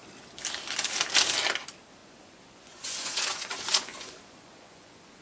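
A blade trimming excess resin-coated mesh cloth from the toe of a cricket bat: two short bursts of scraping and crackling, about a second each.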